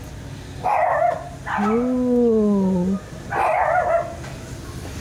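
A dog barking: one bark about a second in, then a long drawn-out howl that rises and falls in pitch, then another bark.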